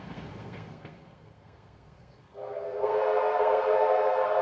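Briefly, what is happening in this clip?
Heritage train's carriage wheels clicking over the rail joints as it rolls past.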